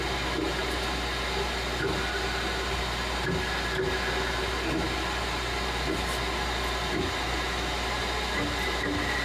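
Steady low hiss and hum of room noise, with faint scattered soft sounds every second or so.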